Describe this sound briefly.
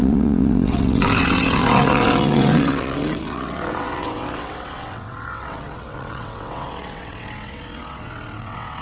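Bobcat tractor and Woodmaxx wood chipper running steadily.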